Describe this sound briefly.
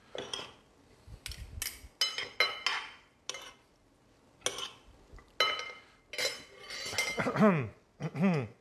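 Two metal serving spoons clinking and scraping against a bowl as a farfalle pasta salad is tossed, in irregular clusters of short clinks.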